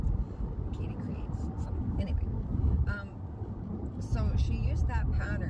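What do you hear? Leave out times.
Steady low road and engine rumble of a moving car, heard from inside the cabin, with short voice-like sounds over it now and then.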